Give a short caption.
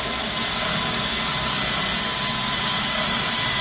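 Cordless drill running steadily as it bores a handle hole through a kitchen cabinet door, guided by a paper template.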